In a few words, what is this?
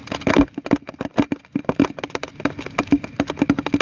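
water drops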